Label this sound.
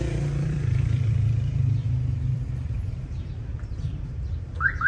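vehicle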